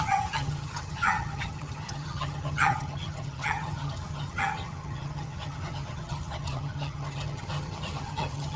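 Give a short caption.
Two dogs wrestling in play, panting.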